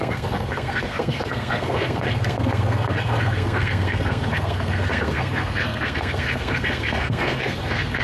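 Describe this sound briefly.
Ducklings peeping and dabbling their bills in a plastic basin of water as they feed.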